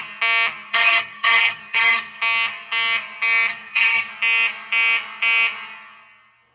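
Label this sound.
fire alarm horn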